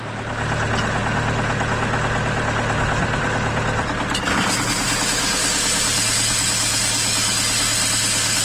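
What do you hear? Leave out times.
TimberKing 2520 portable sawmill's engine running steadily at idle.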